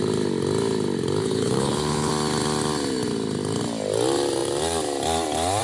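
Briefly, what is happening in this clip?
Small chainsaw cutting into the trunk of a male oil palm. The engine surges up and down in pitch again and again.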